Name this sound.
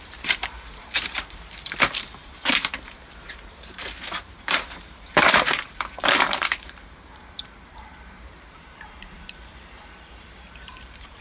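hand mixer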